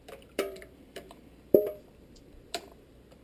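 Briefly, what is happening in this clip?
Ladle knocking and scraping against a stainless steel mixing bowl while scooping out custard: about seven sharp knocks.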